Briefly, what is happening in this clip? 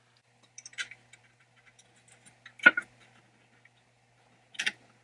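Small metal clicks from the thumbscrew and blade-guide bracket of a 1940s Duro band saw being handled.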